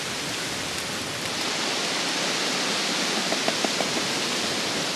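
Steady hiss of a strong wind blowing through the trees, rising slightly about one and a half seconds in, with a few faint ticks near the middle.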